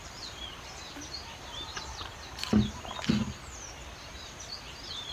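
Small birds chirping in the background, many quick, high, falling chirps. About two and a half seconds in, two short thumps half a second apart are the loudest sounds.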